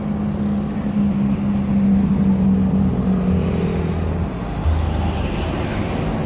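A motor vehicle's engine passing on the road, a steady drone that dips slightly in pitch around the middle, over traffic and road noise.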